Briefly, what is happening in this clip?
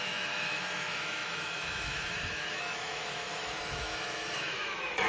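Colchester Chipmaster lathe running, its Vario drive and headstock gearing giving a steady whine of several tones that shifts slightly in pitch.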